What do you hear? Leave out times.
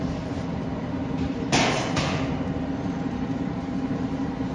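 Countertop convection oven running, its fan giving a steady hum.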